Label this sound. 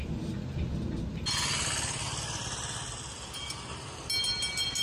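bus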